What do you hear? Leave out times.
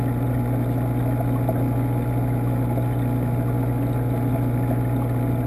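Steady low hum of saltwater aquarium pumps and circulating water, heard muffled through the water by a submerged camera.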